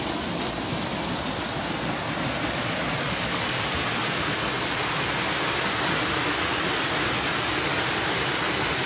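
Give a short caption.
Rushing river water: a steady rush that grows louder and brighter for most of the stretch.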